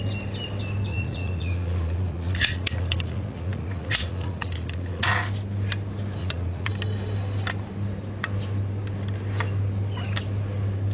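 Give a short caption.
Clicks and clacks of a die-cast toy ambulance being handled, its small hinged doors snapped open and shut, over a steady low hum.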